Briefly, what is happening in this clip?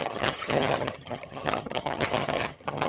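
Plastic shopping bag rustling and crinkling as items are pulled out of it, with small knocks from the items being handled.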